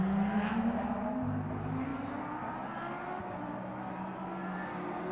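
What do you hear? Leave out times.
Race car engines running at speed, several at once, one rising in pitch as it accelerates.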